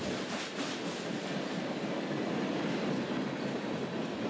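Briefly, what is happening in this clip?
Freight cars of a long Canadian National freight train rolling past close by: a steady rumble with wheels clattering over the rail joints.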